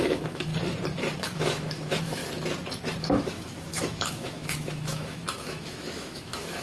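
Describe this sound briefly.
Close-up eating sounds: chewing of mouthfuls of pani bhat (watered rice) eaten by hand, with scattered sharp clicks and short wet bursts, among them fingers scraping a steel plate.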